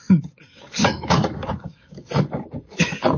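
A man's voice in short wordless bursts, probably laughing, with no clear sound from the jack being turned.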